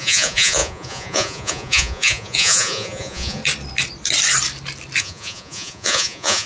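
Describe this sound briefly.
A metal utensil scraping and clinking against a stainless steel bowl while stirring a thick chopped-herring mixture, in rapid irregular strokes.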